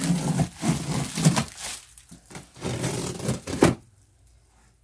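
A large knife cutting and scraping through packing tape and cardboard on a shipping box, in several rough strokes, with a sharp knock just before four seconds in.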